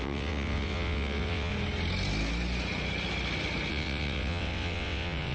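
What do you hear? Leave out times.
Heavy diesel engines running: a truck-mounted crane working close by and trucks passing on the highway.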